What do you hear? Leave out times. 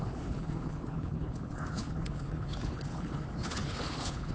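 A cast net is hauled out of the water over the side of an aluminium boat and emptied into a bucket. Water pours and drips off the mesh, and scattered sharp clicks and clinks come from the net and its weights, over a steady low hum.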